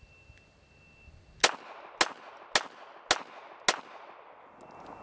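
Five shots from a Beretta 80X .380 ACP pistol, fired at an even pace about half a second apart, each with a short ring-out.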